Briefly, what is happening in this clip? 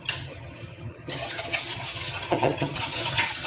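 Wire balloon whisk beating egg and oil in a stainless steel mixing bowl.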